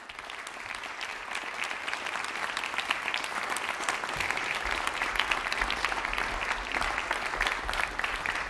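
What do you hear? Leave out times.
Audience applauding.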